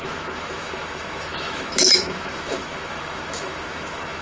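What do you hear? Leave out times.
Parts of a disassembled DC fan motor clicking and clinking against each other as the magnetic rotor and shaft are handled and fitted into the stator housing.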